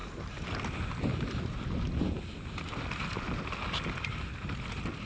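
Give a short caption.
Wind buffeting the microphone during a fast downhill mountain-bike run, a steady rumbling rush with a few sharp clicks and knocks from the bike over rough ground.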